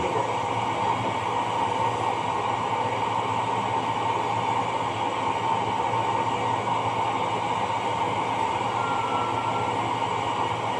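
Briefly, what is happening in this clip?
Steady hum and hiss of running machinery, with a faint tone and no strokes or knocks.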